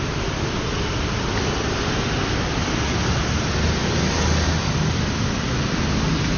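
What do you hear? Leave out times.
Steady road traffic on a busy city street.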